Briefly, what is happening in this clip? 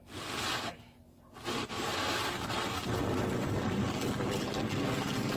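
Snow shovel blade scraping over snowy pavement: a knock as the blade goes down, two short scrapes.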